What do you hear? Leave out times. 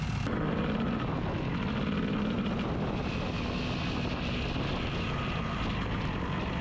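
Dirt bike engine being ridden, its pitch rising and falling again and again as the throttle is opened and closed.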